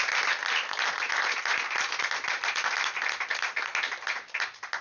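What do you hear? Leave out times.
A small seated audience applauding, many hands clapping together.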